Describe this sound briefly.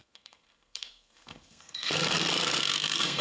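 Woodworking at a bench.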